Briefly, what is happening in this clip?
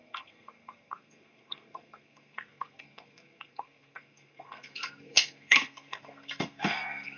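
A person drinking from a water bottle.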